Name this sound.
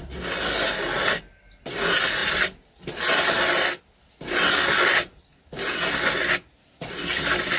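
hand plane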